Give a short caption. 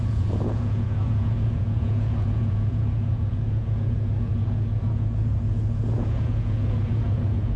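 Classic car's engine idling steadily with a low, even drone.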